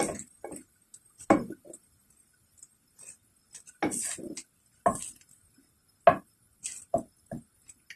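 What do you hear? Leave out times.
Beaten egg and bread frying in butter in a nonstick pan, sizzling steadily under the scrape of a wooden spatula.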